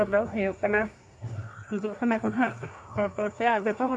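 Speech: a woman talking, with short pauses.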